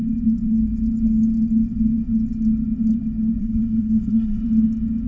from/behind window, Mladinska, Maribor, Slovenia - glass bowl, wind, snow flakes
inside of a glass bowl, wind, snow flakes
14 March 2013, 13:26